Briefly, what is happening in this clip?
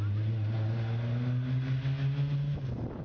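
Renault Clio R3 rally car's four-cylinder engine driven hard, its pitch climbing and falling again and again as it accelerates and lifts for bends, with steadier lower stretches between.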